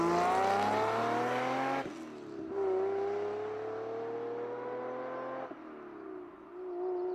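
Jaguar XJC's 5.3-litre V12 engine pulling hard under acceleration, revs climbing smoothly in three pulls. Each pull ends in a sudden drop in revs, about two and five and a half seconds in. It runs through a new exhaust system, with new fuel injection and ignition fitted to the engine.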